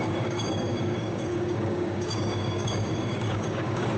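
Taiko drumming: large barrel-shaped Japanese drums beaten in a dense, continuous, loud pattern, with small hand cymbals ringing out several times over it.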